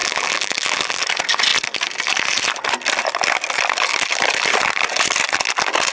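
Thin clear plastic packaging bag crinkling and crackling continuously as an action figure is worked out of it by hand, starting just after the first moment.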